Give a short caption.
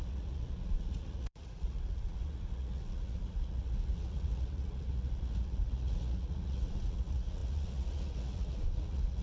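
Steady low rumble inside a car's cabin driving through a blizzard: road and wind noise, with strong winds buffeting the car.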